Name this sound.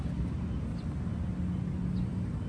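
traffic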